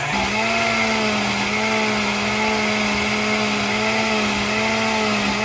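Countertop jar blender running at full speed, pureeing chopped fruit into a smoothie. The motor spins up at the start, holds a steady whine, and winds down at the very end as it is switched off.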